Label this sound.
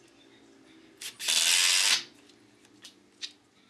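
impact driver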